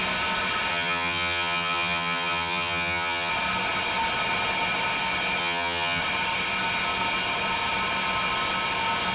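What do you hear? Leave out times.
Handheld angle grinder with a thin cutting disc slicing through a steel plate, a steady loud grinding screech.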